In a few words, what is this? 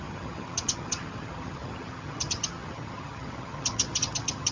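clicks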